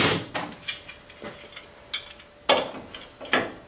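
Hand tools working metal parts at a forklift's tilt-cylinder mount: a short scraping metal rattle, then a string of separate sharp metal clicks and clinks, about one every half second.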